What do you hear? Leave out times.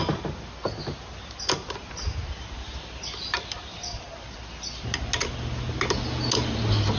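Scattered sharp metal clicks and clanks of a breaker bar, clutch holder tool and clutch parts being handled on a Honda PCX 150's belt drive.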